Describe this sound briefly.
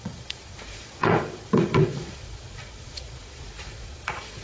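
RJ45 crimping tool's stripping blade squeezed shut on a shielded (STP) network cable to cut its outer jacket.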